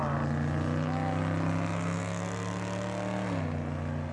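1974 Ford F100 pickup's engine running at a steady pitch as the truck drives off down the drag strip after a burnout, the note dropping a little about three and a half seconds in.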